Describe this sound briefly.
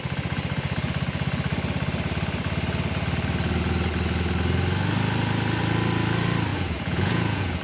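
2024 KTM 390 Duke's 399 cc single-cylinder engine running while stationary, idling between throttle blips.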